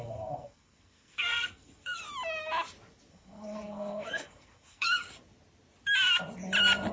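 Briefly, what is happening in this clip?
Pug puppy whining in a string of short, high calls with gaps between them, several sliding down in pitch.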